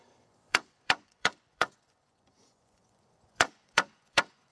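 Condor Woodlaw bushcraft knife chopping into a small branch with sharp strikes of blade into wood: four quick ones, a pause, then three more near the end.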